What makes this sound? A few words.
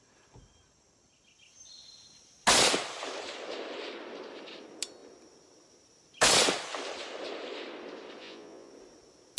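rifle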